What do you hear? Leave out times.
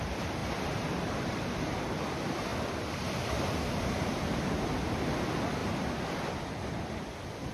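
Ocean surf from large waves at high tide breaking and washing up the shore.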